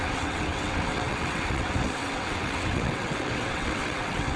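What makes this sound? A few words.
bulldozer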